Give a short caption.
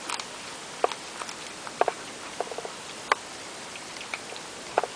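Siamese cat eating dry kibble from a stainless steel bowl.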